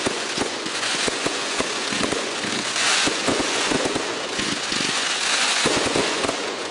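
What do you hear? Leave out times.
Aerial fireworks going off in a continuous barrage: dense crackling and popping with bangs mixed in, without a break.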